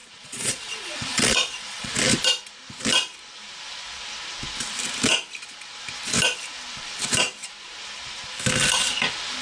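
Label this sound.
knife chopping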